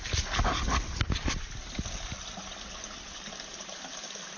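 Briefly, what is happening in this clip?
Water trickling steadily, with scattered clicks and knocks and stretches of low rumble.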